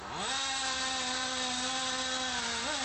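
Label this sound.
model engine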